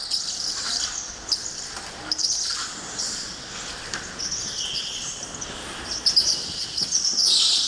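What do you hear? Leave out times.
Go-kart tyres squealing in short chirps and longer squeals while cornering on a smooth indoor track floor, over a steady low rumble of the kart running.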